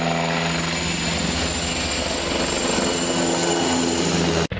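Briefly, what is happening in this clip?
Heavy engines running.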